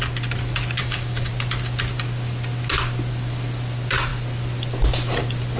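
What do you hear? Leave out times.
Computer keyboard being typed on, faintly: a quick run of soft keystrokes.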